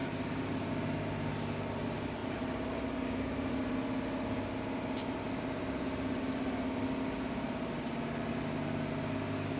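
Passenger boat's engines running steadily underway, a loud, even drone with a low hum, heard from inside the enclosed passenger cabin.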